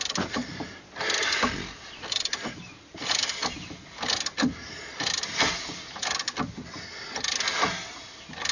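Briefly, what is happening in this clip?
Hand ratchet turning the screw of a C-frame ball joint press.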